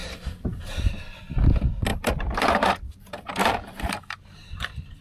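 Clinks, knocks and rustling scrapes from a caught bass and fishing gear being handled on the deck of a bass boat.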